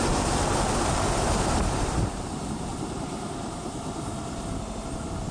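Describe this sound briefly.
MBB-Kawasaki BK 117 helicopter's main rotor beating and its engines running as it hovers in and lands.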